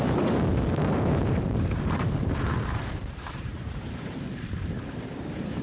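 Wind rushing over the microphone of a skier's body-worn camera during a fast downhill run, with the skis scraping over the snow. It gets quieter about halfway through.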